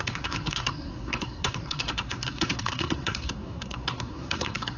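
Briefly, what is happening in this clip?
Fast typing on an RKG68 (RK68) 65% mechanical keyboard with stock RK brown tactile switches, the keys bottoming out: a quick, uneven clatter of keystrokes with a few brief pauses.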